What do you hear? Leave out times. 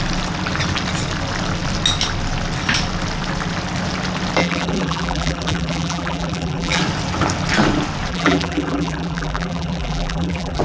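Wooden spatula stirring a thick beef kurma in a non-stick frying pan, with irregular knocks and scrapes against the pan.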